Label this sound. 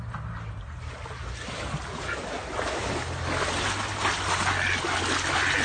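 duck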